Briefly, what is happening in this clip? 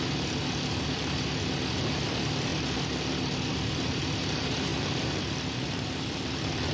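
Motorcycle engine running at a steady cruising speed, with heavy wind rushing over the microphone.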